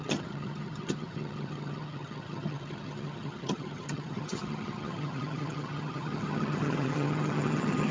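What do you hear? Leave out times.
The 1996 Ford F250's straight-piped 7.3-litre Power Stroke turbo diesel V8 is heard from inside the cab as the truck is driven up through the gears of its five-speed manual. The engine note swells under throttle and drops off sharply at each shift.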